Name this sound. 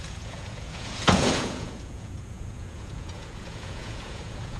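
power tool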